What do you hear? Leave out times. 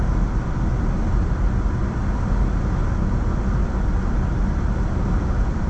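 Car driving at a steady pace: continuous low road and engine rumble with no breaks or changes.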